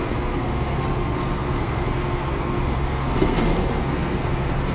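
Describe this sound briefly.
Caterpillar 3406 inline-six diesel of a Ford L9000 truck pulling the truck along, the engine note rising and falling as it drives.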